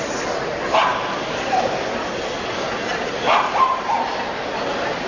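Terriers giving short, sharp yapping barks, about five of them scattered through, over a steady background murmur of voices.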